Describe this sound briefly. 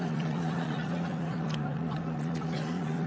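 Classic Mini's small four-cylinder engine running at a steady speed, heard from inside the cabin as an even, unchanging hum, with a few faint clicks over it.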